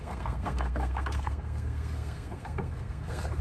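Small clicks and rattles of hands working on plastic clips and hoses under a car's open bonnet, over a steady low rumble.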